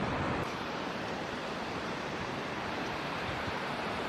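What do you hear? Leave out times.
Steady surf noise from waves breaking and washing up a sandy beach.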